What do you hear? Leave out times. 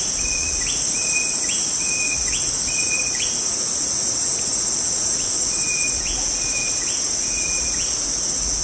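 Steady, high-pitched chorus of crickets and cicadas.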